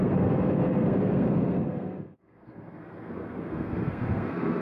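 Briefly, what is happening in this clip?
Wind buffeting a camera's built-in microphone outdoors, a steady rumbling noise.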